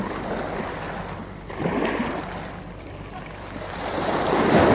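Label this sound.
ocean waves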